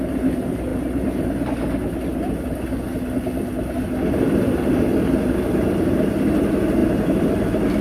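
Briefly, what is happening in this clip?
Engine of a wooden passenger longboat running steadily as the boat pulls away from the landing.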